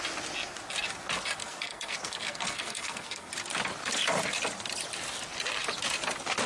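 Unicycle hopping on wooden pallets: scattered knocks and creaks of the tyre and wood, a louder thud about three and a half seconds in, and a loud crunching landing on the pallets near the end.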